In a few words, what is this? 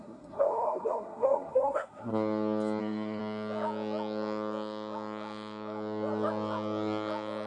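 ship horn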